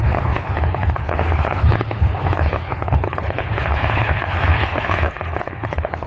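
Ground-fired fireworks going off in quick succession: a dense, continuous string of sharp pops and bangs, several a second, with crackling between them.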